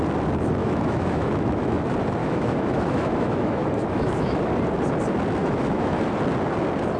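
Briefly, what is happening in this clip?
Steady wind buffeting the microphone on a catamaran under way, a continuous rushing noise.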